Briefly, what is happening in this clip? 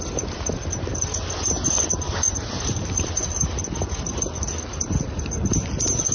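Small bell on a feather cat-wand toy jingling in quick, irregular bursts as the wand is waved and dragged, over a steady low rumble.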